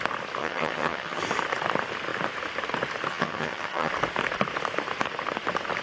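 Rain falling on open lake water: a dense, steady spatter of many individual drops.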